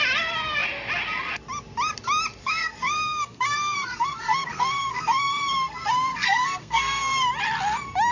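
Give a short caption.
Dog whimpering and yelping.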